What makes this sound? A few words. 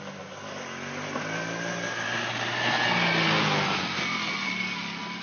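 ATV engine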